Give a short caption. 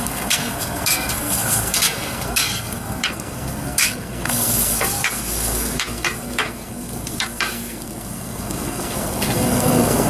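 Eggs, a meat patty and buttered bread slices sizzling on a flat-top griddle, a steady hiss with frequent sharp pops.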